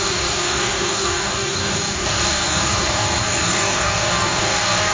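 DJI Mavic Pro quadcopter in flight, its propellers and motors giving a steady whine of several tones at once. About two seconds in the pitch shifts and it grows slightly louder as the rotors change speed.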